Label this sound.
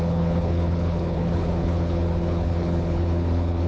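aircraft engine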